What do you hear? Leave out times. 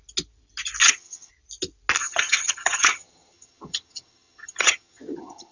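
Soft slime cubes being pressed out of a flexible plastic compartment tray and set onto a dish of slime: irregular sticky clicks, crackles and the odd squelch.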